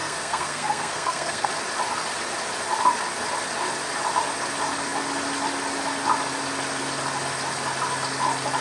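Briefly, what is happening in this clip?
Safety razor scraping through two or three days' stubble on the chin in short, irregular strokes, over a steady rushing hiss.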